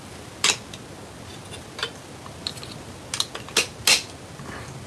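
Plastic parts of a Power Rangers Dino Fury Ptera Freeze Zord toy clicking and knocking as they are handled and fitted together: a scattering of short, sharp clicks, the loudest about four seconds in.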